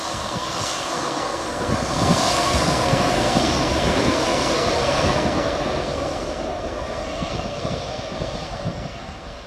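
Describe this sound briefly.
Engines of a twin-engine jet airliner running as it rolls away down the runway for take-off.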